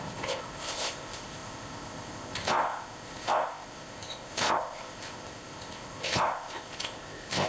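Knife chopping onion on a cutting board: a series of irregular knocks, a few faint ones at first, then about six louder strokes in the second half, two of them close together near the end.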